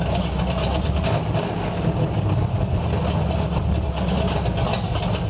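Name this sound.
car engine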